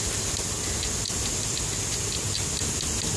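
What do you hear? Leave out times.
A common wasp (Vespula vulgaris) rasping wood fibres off a weathered wooden rail with its mandibles to make nest paper: faint, irregular dry scratching ticks in small clusters, over a low steady hum.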